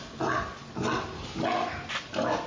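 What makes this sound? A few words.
pig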